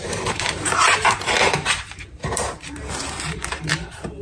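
Knife cutting a piece of strawberry pie, scraping and crunching through the graham cracker crust against the foil pie tin in short, irregular strokes.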